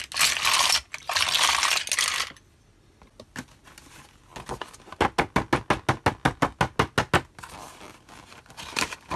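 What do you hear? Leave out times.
Cardboard-and-plastic doll boxes being handled.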